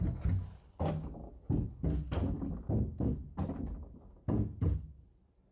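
Large upright wood slabs knocking and thudding against each other as they are shifted, a string of dull thunks, then a lull near the end.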